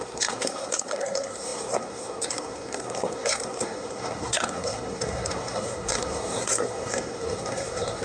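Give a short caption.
A person biting and chewing pizza, with frequent short crackles and smacks of mouth and food, over a steady hum.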